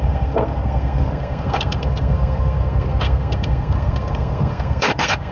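Steady low drone of the fishing boat's engine running, with a few light clicks and a brief loud burst of noise about four and a half seconds in.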